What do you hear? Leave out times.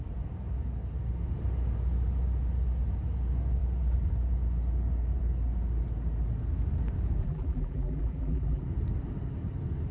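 Steady low rumble of a Tata Tiago hatchback driving, heard from inside the cabin: its engine and road noise.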